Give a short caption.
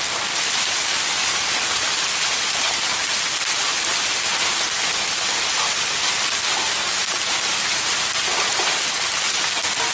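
Steady rain falling on a pond's water surface: a constant even hiss sprinkled with many small drop ticks.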